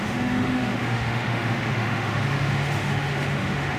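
Steady low hum with an even hiss, with no distinct event.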